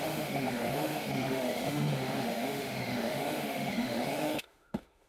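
Cordless drill with a wire whisk attachment running steadily, mixing groundbait in a plastic bucket, its motor pitch wavering slightly under load. The drill stops abruptly about four and a half seconds in, followed by a single click.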